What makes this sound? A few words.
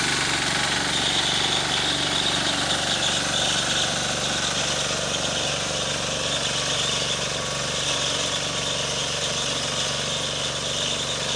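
reaper binder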